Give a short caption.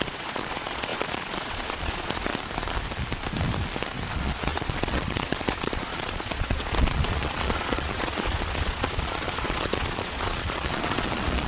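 Heavy tropical-storm rain falling on flooded, waterlogged ground, a steady hiss.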